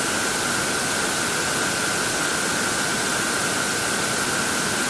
Bedside lamp humming in quiet bedroom at night.